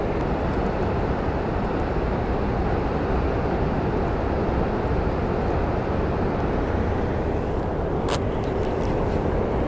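Steady rushing of a fast-flowing river, with a single short click about eight seconds in.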